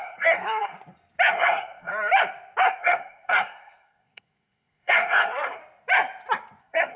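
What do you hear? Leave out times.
Young dogs barking over and over at a gecko, in bouts of short, quick barks with a couple of longer drawn-out calls between them.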